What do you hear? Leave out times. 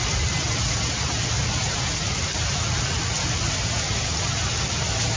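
Steady, even outdoor background hiss with a low rumble underneath, with no distinct calls, knocks or voices standing out.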